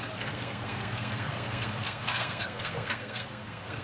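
Steady low machine hum, as from kitchen equipment, with scattered light clicks and taps of a knife and hands on a plastic cutting board.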